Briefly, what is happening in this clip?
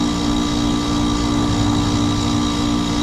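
Outdoor unit of a 2002 Goodman CPLJ 5-ton heat pump running steadily, with its compressor humming and its condenser fan turning.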